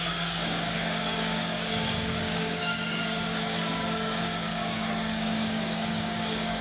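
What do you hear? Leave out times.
Milking parlour machinery running while cows are milked.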